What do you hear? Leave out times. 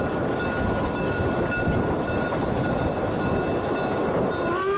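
Narrow-gauge steam train running, heard from a passenger carriage.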